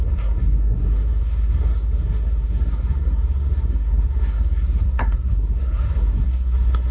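Boat engine running steadily under way, with a haze of wind and water noise over it. A single sharp knock about five seconds in.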